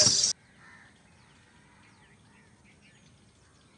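A loud sound full of sharp clicks cuts off abruptly about half a second in. What follows is a near-quiet background with faint chirps of small birds.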